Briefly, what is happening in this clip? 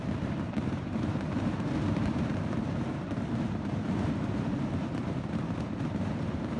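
Fireworks bursting overhead: a dense, continuous crackle of rapid bangs with no pause.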